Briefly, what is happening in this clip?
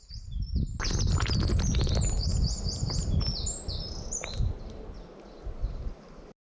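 A songbird sings a run of short, high, repeated falling notes, over and over.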